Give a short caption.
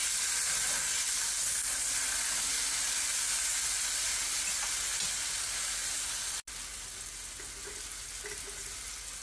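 Oil sizzling steadily as sliced sweet potato and tomato fry in two pans.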